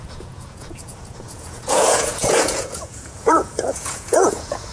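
Bulldog stuck in a chain-link fence: a loud scuffling burst about one and a half seconds in, then several short whines that rise and fall in pitch.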